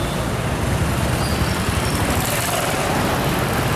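Street traffic noise: vehicle engines, motorcycles among them, running in a steady, loud din with a low rumble.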